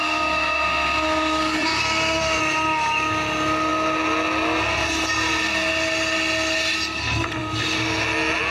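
Hydraulic excavator running under load from close up: the diesel engine working with a steady hydraulic whine whose pitch shifts as the bucket lifts a load of dirt out of the trench and the machine swings. A single short knock near the end.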